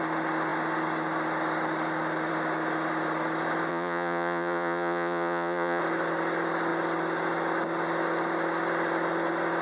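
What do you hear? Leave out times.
Towing motorboat's engine running steadily under way, an even drone with a dense rush of wake water and wind over it.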